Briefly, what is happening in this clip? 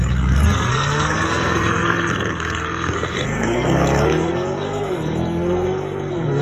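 Lamborghini Urus twin-turbo V8 engine and exhaust running at a steady idle.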